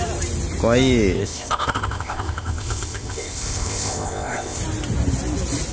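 Voices of people at an open-air market, with one loud, drawn-out call about half a second in and quieter talk after it, over a steady low rumble.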